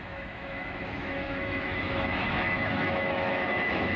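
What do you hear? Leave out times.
A Boeing 757-300's twin turbofan engines at takeoff climb power as the jet climbs out and passes overhead.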